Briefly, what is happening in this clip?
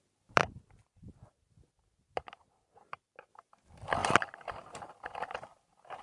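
Footsteps crunching and snapping dry twigs and leaf litter while a hiker climbs a creek bank through dry scrub, with brush rustling against him.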